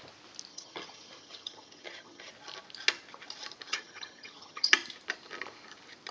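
Scattered small clicks and taps of hands handling crackers and plastic snack containers on a wooden tabletop, with two sharper clicks about two and a half and four and a half seconds in.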